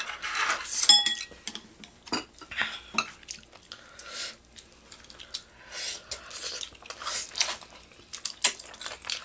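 Spoons and chopsticks clinking and scraping against bowls and the serving pot during a meal, in scattered short knocks, with one clear ringing clink about a second in.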